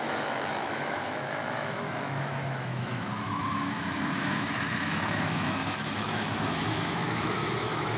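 A pack of hobby stock race cars running at racing speed on the oval, their engines blending into one continuous drone. It grows louder about two and a half seconds in as the bunched field passes close by.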